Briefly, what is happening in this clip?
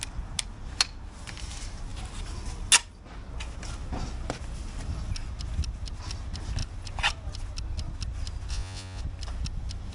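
Bricklaying hand tools (hammer and trowels) being handled: a run of sharp clicks and knocks, with a few louder strikes, over a steady low rumble.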